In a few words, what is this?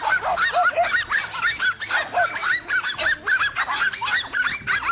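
animals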